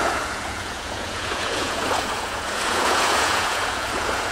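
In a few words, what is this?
sea waves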